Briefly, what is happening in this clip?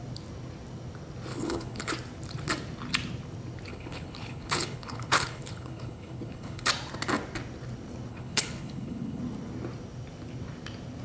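A person eating ramyun noodles with chopsticks and a wooden spoon.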